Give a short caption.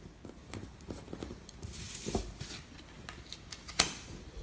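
Playing cards being dealt and laid down on a stone countertop: a handful of sharp card snaps and slaps at irregular intervals.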